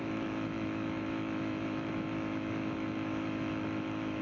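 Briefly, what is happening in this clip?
Small 35 cc four-stroke single-cylinder engine of a lightweight bicycle-based motorcycle running steadily at one even pitch.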